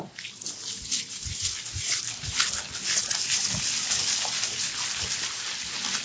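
Hands lathering shampoo into wet hair and scrubbing the scalp: a steady wet, scratchy squishing with faint soft taps.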